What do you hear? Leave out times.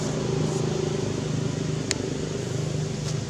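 A steady low motor hum.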